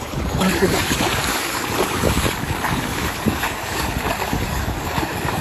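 Shallow river water rushing and splashing irregularly as someone wades through it, with wind buffeting the microphone.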